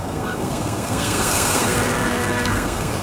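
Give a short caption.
Ocean surf washing in, with two swells, and birds chirping over it.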